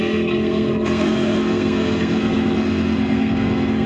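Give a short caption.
Two V8 drag cars at full throttle, accelerating side by side down the strip.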